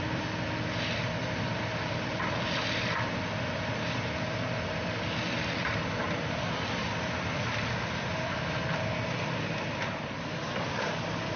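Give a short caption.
Kobelco crawler excavator's diesel engine running steadily under load, with a hydraulic whine coming and going as it works the boom and bucket. Scattered short clanks and knocks of the bucket on gravel and stones.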